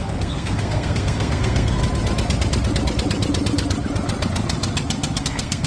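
Small fairground dragon roller coaster running: a steady low mechanical rumble with a rapid, even clicking.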